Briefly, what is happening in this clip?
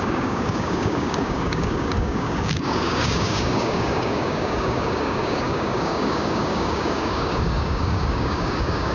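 Steady rush of a rocky river running over riffles and around boulders, with wind buffeting the microphone.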